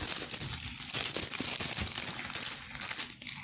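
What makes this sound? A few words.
plastic bag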